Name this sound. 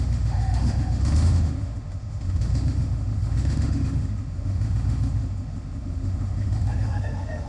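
jeep engine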